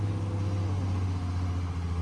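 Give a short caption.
Heavy diesel engine running steadily with a deep, even hum.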